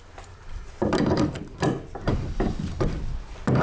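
An adjustable wrench and pliers clicking and scraping on a steel bolt and locking nut as the bolt is tightened by hand through a plastic base. The clicks come irregularly, starting about a second in.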